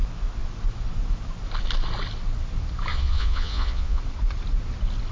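Shallow river water splashing and lapping softly, with brief splashy bursts about two and three and a half seconds in, over a steady low rumble.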